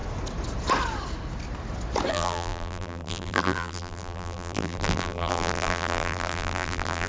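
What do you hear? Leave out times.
Tennis rally.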